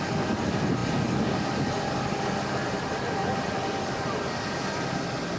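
Steady, loud aircraft engine noise with a few faint steady tones in it, over the chatter of a crowd.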